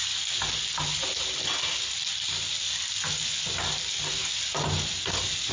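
Sliced onion sizzling in hot oil in a frying pan, with a wooden utensil scraping and tapping on the pan as the onion is stirred and pulled apart during sautéing. A cluster of louder knocks comes about four and a half seconds in, and a sharp tap near the end.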